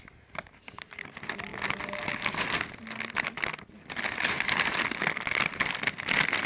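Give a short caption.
Foil potato chip packets crinkling and crackling as they are handled and turned over by hand, an irregular rustle that swells and eases in stretches.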